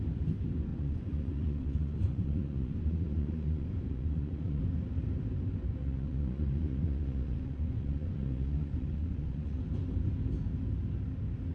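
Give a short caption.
BNSF freight train's cars rolling past: a steady low rumble of wheels on rail.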